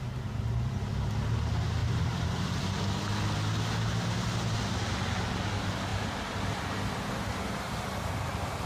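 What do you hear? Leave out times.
Car traffic on a snow-covered road.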